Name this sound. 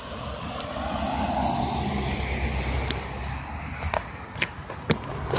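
car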